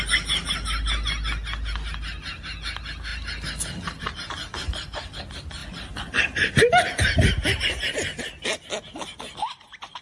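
A woman laughing hard in rapid, high-pitched bursts, trailing off to quiet near the end.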